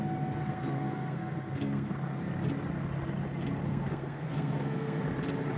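Snowmobile engine running steadily under way through snow, heard from the riding sled.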